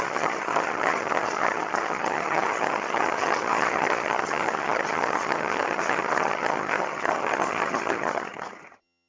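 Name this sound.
audience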